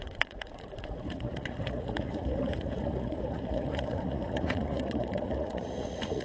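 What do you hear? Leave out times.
Scuba diver breathing through a regulator underwater: a short hiss on each inhale.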